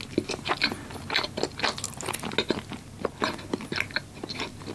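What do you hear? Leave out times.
A person chewing and biting into a thick block of orange cheese: a steady run of many short mouth clicks and smacks, with no talking.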